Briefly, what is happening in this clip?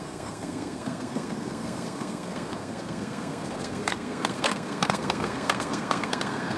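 Ride-on miniature locomotive and riding car rolling closer along the track, growing louder.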